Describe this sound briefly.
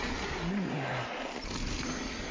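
Mountain bike riding fast down a dusty dirt singletrack: wind rumbling on the microphone over tyre noise on the dirt, with the bike rattling over bumps.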